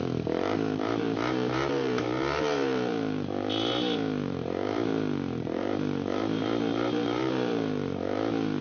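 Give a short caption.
Yamaha MT-15's single-cylinder engine running through an aftermarket full exhaust with bend pipe and carbon-look twin-outlet muffler, revved in a fast run of repeated throttle blips.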